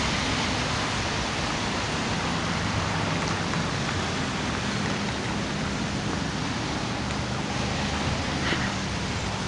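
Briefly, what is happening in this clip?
Steady city road traffic: cars moving along a wet multi-lane street, with tyre hiss and a low steady engine hum.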